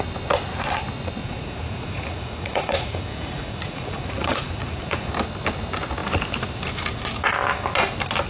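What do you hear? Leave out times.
Hand screwdriver turning small screws out of an aluminium lighthead housing: faint, irregular clicks and short scrapes of the bit and screws, a few louder clicks among them.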